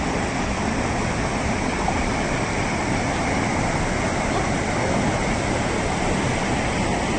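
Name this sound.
stream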